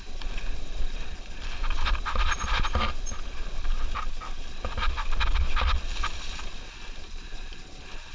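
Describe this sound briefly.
Scott Aspect 770 mountain bike riding a leaf-covered dirt trail, heard from a helmet camera: steady wind rumble on the microphone with tyre noise, broken by irregular knocks and rattles of the bike over bumps.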